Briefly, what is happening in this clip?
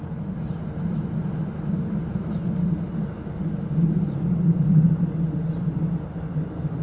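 Diesel engines of passing Rhine inland cargo vessels running with a steady low hum.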